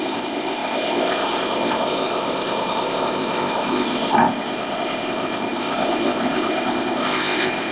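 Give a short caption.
Full Boar bandsaw running steadily while its blade cuts through raw, unprocessed bone.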